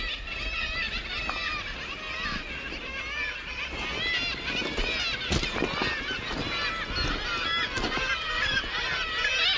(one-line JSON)
{"title": "Svalbard, Svalbard and Jan Mayen - Pyramiden Пирамида", "date": "2011-08-28 14:37:00", "description": "Pyramiden is a russian mining town which once had a population of over 1,000 inhabitants, [1] but was abandoned on 10 January 1998 by its owner, the state-owned Russian company Arktikugol Trust. It is now a ghost town. Within the buildings, things remain largely as they were when the settlement was abandoned in a hurry. The place is about to re-open as a turist attraction. I went on a boat trip to Pyramiden and because the danger of polar bears, I had to stick to the group and there were no time for recordings. These recordings are from outside the Wodka bar at the Hotel, where thousends of Kittiwakes had sqatted one of the abandonned buildings.", "latitude": "78.68", "longitude": "16.45", "timezone": "Arctic/Longyearbyen"}